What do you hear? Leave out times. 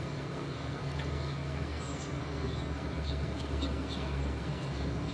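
Distant low rumble of an Airbus A321-211's CFM56 jet engines passing high overhead, slowly swelling louder.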